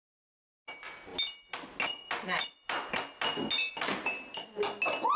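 Glass jars filled with different amounts of water being tapped with sticks, starting about half a second in: quick strikes, two or three a second, each ringing at its own pitch, which the water level in each jar sets.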